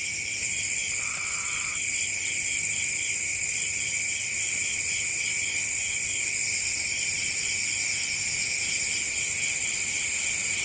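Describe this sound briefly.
Night insect chorus: several insects trilling steadily at high pitch, some in a continuous ring and others pulsing rapidly.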